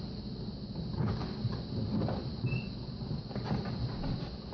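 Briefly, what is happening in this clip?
A kitten scrabbling at and nosing into a cardboard box: irregular scratches, rustles and light knocks on the cardboard.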